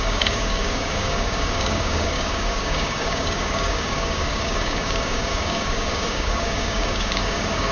Soundscapes > Other
Bandwidth module with wavelength frequencies (Red, Blue, Yellow). Filter with White noise, affords Yellow in bandwidth spectrum && 528 Erlang Red.
Noise, GaSaTaRaXa, Motorway, Ambient, Atmosphere, Cinematic, OyXaEl, WaVaPaAl, Highway, Ride, A-Xathoth, Transport, Transportation, Drive, Travel, Road